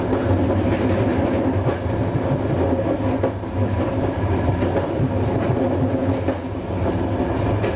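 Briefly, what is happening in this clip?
Passenger train coach rolling along the track, heard from on board.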